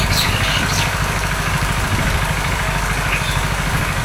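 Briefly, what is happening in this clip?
An engine running steadily as a constant low hum, with small birds chirping now and then.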